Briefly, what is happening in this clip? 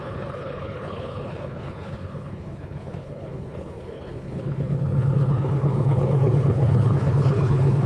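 Diesel engines of the CSX freight train's locomotives, heard before the train comes into view.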